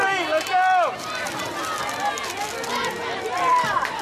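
Several people shouting and calling out over one another, loudest in the first second, as the players and spectators along the sideline of a youth football game yell between plays.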